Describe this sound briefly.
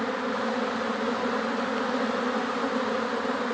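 A swarm of honeybees buzzing in a steady, dense hum as they fly around and cluster on the hive boxes, moving into a new hive.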